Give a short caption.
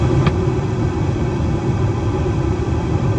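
Steady cabin noise of an airliner in flight: a deep engine and airflow rumble heard through the window seat.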